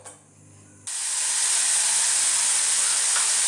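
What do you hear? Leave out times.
Chopped vegetables (cauliflower, onion, carrot, capsicum) frying in an aluminium kadai while a metal spatula stirs them.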